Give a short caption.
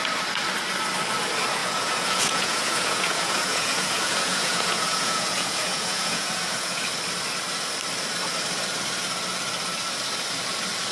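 Model railway train running on its track: a steady whirring hiss from the electric motor and wheels on the rails.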